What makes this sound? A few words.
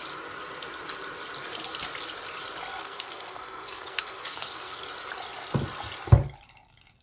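water faucet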